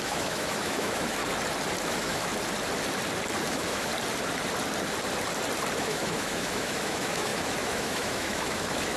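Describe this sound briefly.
Shallow mountain stream rippling over rocks.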